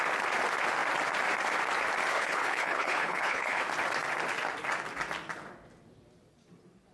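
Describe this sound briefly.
Applause from a room of people: many hands clapping at once.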